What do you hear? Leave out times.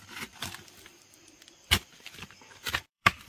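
A digging tool chopping and scraping into soil to unearth wild yam tubers, with sharp, irregular strikes.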